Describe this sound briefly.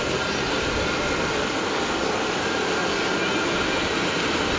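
Wind buffeting the microphone: a steady rush with an uneven low rumble, and faint sustained tones beneath it.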